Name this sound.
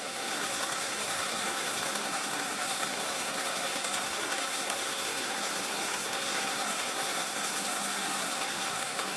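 metal lathe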